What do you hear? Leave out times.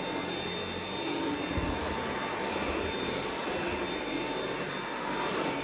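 Dyson V7 cordless stick vacuum running steadily while pushed back and forth over carpet, a constant rushing with a steady high whine from the motor. A few brief knocks stand out over it.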